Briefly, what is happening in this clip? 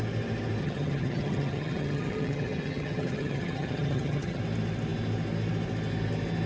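Tractor engine running steadily under load while drawing a mole plough through the ground.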